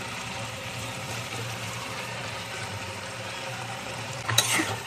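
Grated carrots cooking in ghee and milk in a kadai, sizzling steadily. From about four and a half seconds in, a metal spatula scrapes and clicks against the pan as the halwa is stirred.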